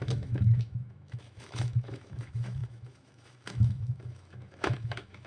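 Plastic shrink-wrap crinkling and tearing as a sealed cardboard box of 2012 Absolute Football trading cards is unwrapped and opened. Irregular crackles come with dull knocks of the box being handled and a few sharper clicks about four and five seconds in.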